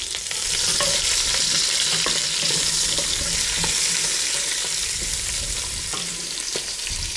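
Onion wedges sizzling in hot clarified butter in a cast-iron Dutch oven, getting louder about half a second in. A wooden spoon stirs them, with scattered scrapes and taps against the pot.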